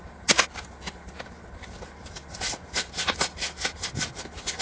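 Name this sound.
hand tools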